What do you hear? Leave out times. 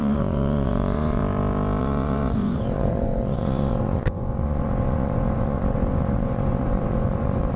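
Kawasaki Vulcan S 650 parallel-twin motorcycle engine and exhaust.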